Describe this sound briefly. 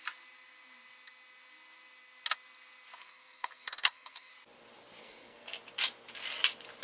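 Steel tools and pump parts clinking and knocking: a bearing separator and puller being fitted around the shaft bearing of a rotary vane pump's rotor, with single sharp taps and, in the later part, a dense run of small metal clatter.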